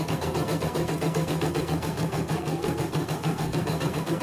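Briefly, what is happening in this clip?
CNY E900 computerized embroidery machine stitching a design: the needle strikes in a rapid, steady clatter as the embroidery arm moves the hoop.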